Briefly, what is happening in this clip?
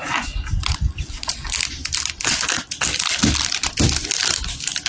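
A LEGO minifigure blind bag being handled, crinkled and torn open.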